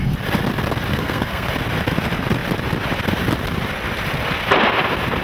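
Heavy rain in a thunderstorm, a dense crackling hiss throughout, with one sudden loud crack near the end.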